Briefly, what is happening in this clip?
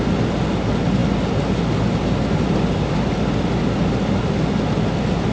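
Air conditioner running steadily: an even low rumble with a fainter rushing hiss of airflow above it, unchanging throughout.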